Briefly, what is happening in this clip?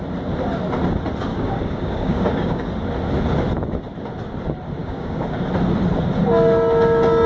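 Moving passenger train heard from on board: a steady running rumble with wheels clacking over the rails.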